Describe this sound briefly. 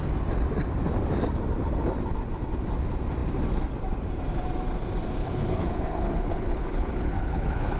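Go-kart engine running hard at racing speed, heard from on board the kart.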